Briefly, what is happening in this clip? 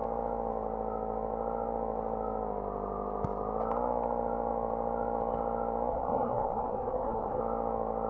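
A motor running with a steady whirring hum that wavers slightly in pitch a few times.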